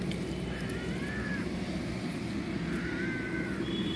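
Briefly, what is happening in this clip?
Steady low drone of a distant engine, with crows cawing.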